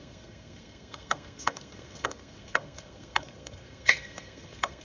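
Table tennis rally: the plastic ball ticking sharply off the rackets and the table, about two hits a second, starting about a second in. There is a brief squeak about four seconds in.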